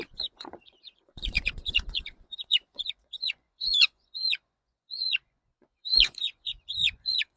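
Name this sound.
chick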